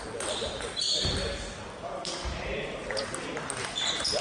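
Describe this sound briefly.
Table tennis balls clicking off bats and tables in a large, echoing sports hall: an irregular patter of short, high ticks from the rally at this table and from play at other tables. Voices carry in the hall.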